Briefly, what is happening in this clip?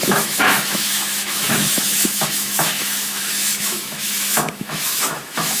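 A few sharp knocks.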